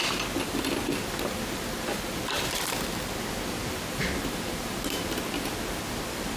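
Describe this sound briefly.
Light, scattered metallic clicks and taps from a small Schlage lever-lock cylinder and its threaded cap being handled, as the cap's thread is worked to get it started.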